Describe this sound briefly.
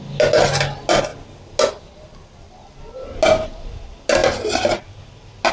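Steel spatula and serving utensils clinking and scraping against a steel cooking pot and a plate while vegetables are spread over rice: about a dozen short, sharp metallic clinks in uneven clusters.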